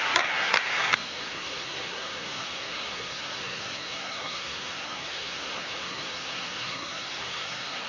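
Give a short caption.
Spectators clapping and cheering after a dive.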